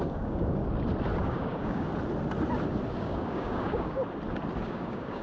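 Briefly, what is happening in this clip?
Water rushing and splashing against a fishing kayak as it is paddled in through the surf, with wind buffeting the microphone.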